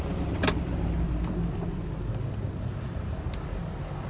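Ford Shelby GT350R's 5.2-litre flat-plane-crank V8 running as the car rolls past and pulls away, its exhaust note fading slightly as it goes.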